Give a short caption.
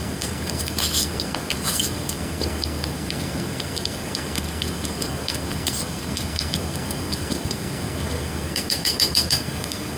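Plastic spatula scraping pressed eyeshadow out of its compact pan and crumbling it.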